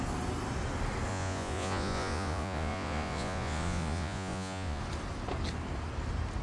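Steady city street traffic: cars passing on a multi-lane road, a continuous low rumble with a few faint ticks.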